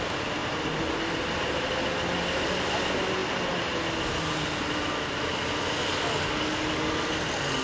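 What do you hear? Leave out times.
Heavy mining machinery running steadily: a large power shovel digging and swinging while loading a coal haul truck, with diesel haul trucks running. A whining tone rises and falls over the steady drone as the machines work under changing load.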